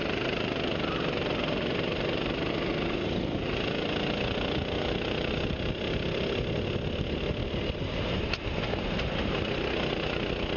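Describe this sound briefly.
Racing kart's engine running hard, its pitch rising and falling as it accelerates and lifts through the corners, under a heavy rush of wind noise.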